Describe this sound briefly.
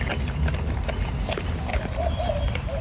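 A Husky/Keeshond mix and an Australian Shepherd chewing raw chicken feet, with many sharp crunches and clicks of teeth on bone. A bird calls in wavering notes several times in the background.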